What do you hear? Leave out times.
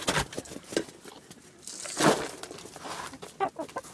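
Hens clucking close by.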